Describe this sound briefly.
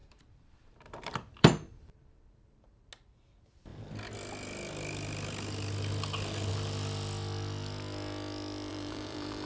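Capsule coffee machine: a few clicks and one sharp clack as the capsule is loaded.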